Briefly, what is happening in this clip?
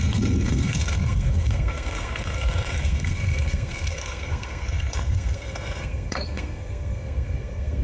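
Stick-welding arc crackling and sizzling as an electrode welds steel window grill bars. It burns in two runs.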